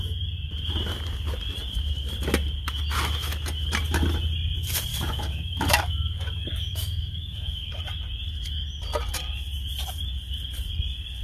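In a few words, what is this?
camp gear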